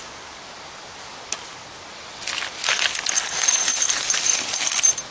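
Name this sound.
washers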